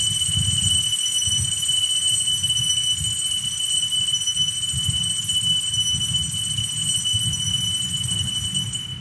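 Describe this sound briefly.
Altar bells rung for the elevation of the consecrated host.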